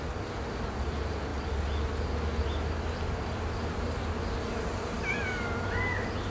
Soundscapes > Nature
Hawthorn ambience 04/22/2022
Magical sound around hawthorn tree in full bloom
farm-land, cat, sound-tree, hawthorn, bees, field-recordings, Sounds-trees, psychedelic, fairy-tree